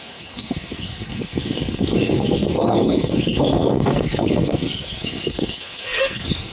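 Wind buffeting the microphone in gusts, loudest through the middle, with birds chirping in short high calls over it. It cuts off suddenly near the end.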